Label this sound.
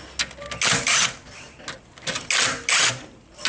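impact driver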